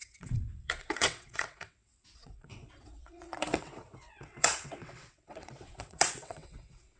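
Sharp clicks and knocks of hard plastic as a die-cast toy car is set into a plastic carry-case truck and the clear lid is shut and latched, about five clicks spread out with handling rustle between.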